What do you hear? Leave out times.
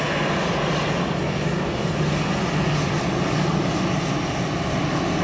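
Airbus A320 jet engines running at taxi power, a steady jet noise with a whine on top.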